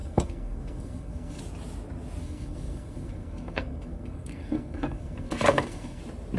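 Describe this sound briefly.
A few light knocks and clatters as a Philips air fryer's basket is handled.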